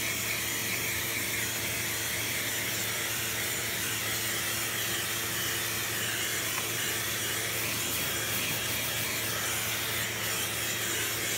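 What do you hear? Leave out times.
Vacuum cleaner running steadily with a brush attachment drawn over the slotted plastic grille of a tower fan to suck out dust. Its upper noise wavers slightly as the nozzle moves.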